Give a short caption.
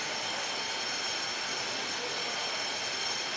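Sun shade net yarn extrusion line running, a steady machinery noise with several thin, high whines held through it.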